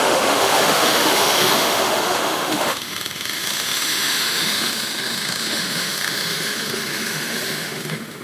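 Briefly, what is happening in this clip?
OO gauge model train running past on the layout's track.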